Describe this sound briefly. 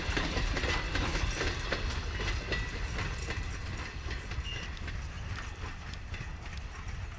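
A steam-hauled train of wooden passenger coaches rolling past, its wheels clicking over the rail joints.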